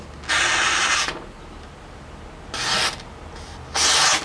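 Bark River Lil Canadian fixed-blade knife slicing through a sheet of paper in three strokes: a longer one about half a second in, a shorter one around three seconds, and the loudest near the end. The cuts are not clean: the blade keeps snagging in the same place, which the owner suspects is a little ding in the edge.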